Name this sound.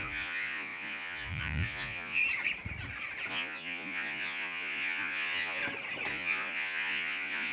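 chicks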